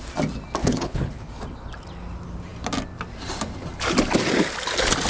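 Camera handling noise on a wooden dock: scattered knocks and clothing rustle close to the microphone over a steady low rumble. From about four seconds in the rustling turns into a louder, continuous scrape.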